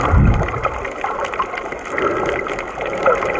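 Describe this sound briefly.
Muffled water sloshing and gurgling, heard underwater through a GoPro's waterproof housing.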